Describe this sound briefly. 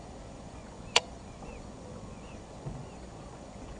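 Small waves lapping gently at the lake's edge under a steady low outdoor rumble, with faint short high chirps repeating throughout.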